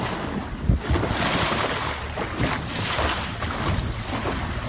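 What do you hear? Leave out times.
Wind buffeting the microphone in uneven gusts over the wash of sea water along the side of a moving boat, with a few sharper splashes.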